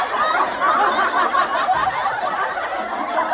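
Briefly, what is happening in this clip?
Crinkling and crackling of a small plastic sachet as it is bitten and pulled at to tear it open.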